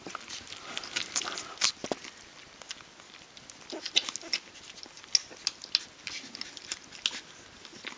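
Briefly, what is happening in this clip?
A German Pinscher puppy eating soft mashed food from a plastic bowl: irregular wet smacking and lapping clicks, some sharper than others.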